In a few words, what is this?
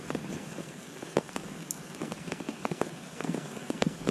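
rain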